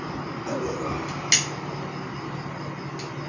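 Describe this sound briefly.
A steady low hum.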